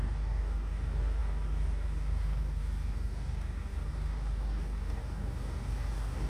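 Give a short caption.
Ford Transit Custom 2.0 diesel engine idling steadily, a constant low rumble.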